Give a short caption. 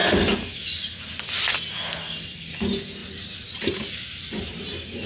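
A few scattered knocks and rustles.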